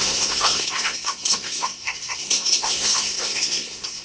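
Hens clucking in a wire-mesh coop, with rustling and scattered short clicks and knocks over them.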